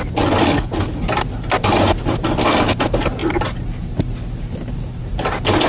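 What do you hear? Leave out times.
Bernina sewing machine stitching Velcro onto cotton fabric in runs.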